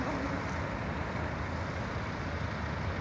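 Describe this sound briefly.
Steady street ambience.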